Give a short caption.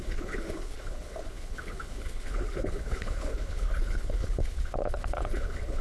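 Muffled underwater sound picked up by a camera in a waterproof housing.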